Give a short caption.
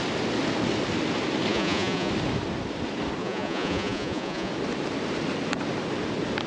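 Ocean surf breaking and washing against the granite rocks of a jetty.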